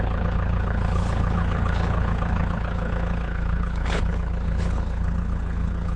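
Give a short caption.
Tractor engine running steadily at a constant speed, with a few short sharp clatters from the bale-handling equipment.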